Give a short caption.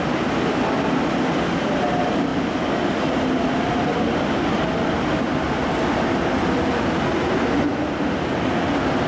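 521-series electric multiple-unit train running at a station platform: continuous rumble of wheels on rail and running gear.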